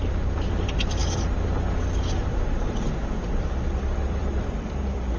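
Pickup truck driving along a gravel road, heard from inside the cab: a steady low rumble of engine and tyres, with a few light clicks and rattles.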